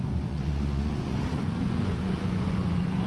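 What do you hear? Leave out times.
Street traffic: small motorbike and scooter engines and cars running past close by, a steady engine hum whose pitch rises and falls as vehicles go by.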